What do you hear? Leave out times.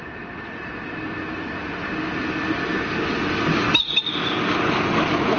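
Class 140 electric locomotive hauling a freight train through a station at speed: the rumble of wheels on rails grows steadily louder as it approaches.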